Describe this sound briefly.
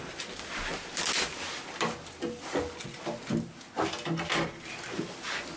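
Irregular knocks and clatter of wood against a small metal wood stove as kindling is loaded into its firebox, with quieter rustling in between.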